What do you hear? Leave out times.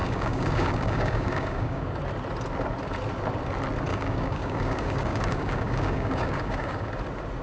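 Car engine and tyre noise while driving on city streets, continuous.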